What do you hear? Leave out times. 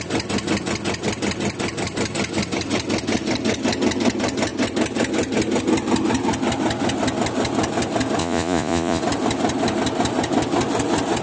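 Tractor diesel engine running steadily with a rapid, even beat, driving a borewell pump through a flat belt.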